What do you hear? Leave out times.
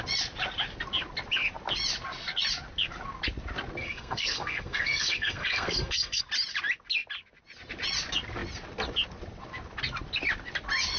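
Birds chirping and calling, many short calls overlapping throughout.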